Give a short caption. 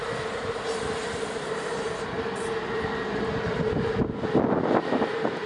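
Romanian CFR 060-EA electric locomotive running light past, a steady mid-pitched tone over the rushing rumble of its wheels on the rails.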